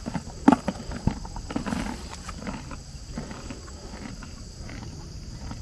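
Donkeys chewing treats close up, with irregular sharp crunches, the loudest about half a second in.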